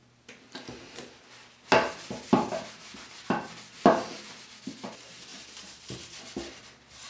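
Cloth rag rubbed back and forth over the wooden handle of a Japanese nata to oil it, with a few sharp knocks against the wooden workbench about one and a half and three and a half seconds in.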